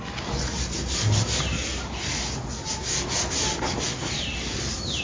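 A hand rubbing an oil-soaked sheet of A4 paper pressed against a second sheet, the paper swishing in repeated strokes as the excess oil is blotted off. The sound cuts off suddenly near the end.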